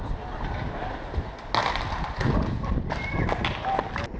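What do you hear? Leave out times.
Aggressive inline skates rolling and grinding along concrete ledges, with thuds from landings, heard close up on a GoPro with wind rumbling on its microphone. The sound changes abruptly several times as short clips are cut together.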